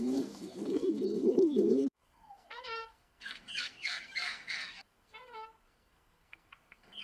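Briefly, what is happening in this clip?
A string of separate animal sounds.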